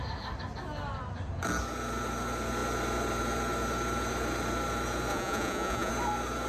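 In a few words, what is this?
PA system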